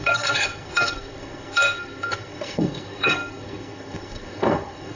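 Metal spoon clinking and tapping against a fluted ceramic bowl while stirring flour, salt and pepper together into a dry coating: about six separate ringing clinks, the last a little before the end.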